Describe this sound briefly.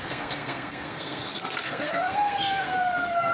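A siren wail.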